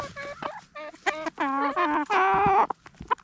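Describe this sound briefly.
Chickens clucking, with several longer drawn-out calls, while pecking at grain in a rubber feed pan, which makes a quick run of small taps.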